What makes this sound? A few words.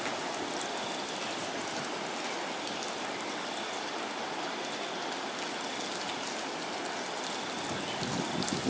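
rain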